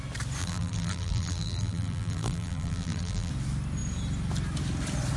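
A steady low rumble under scattered small clicks and smacks of people chewing and handling soft cakes.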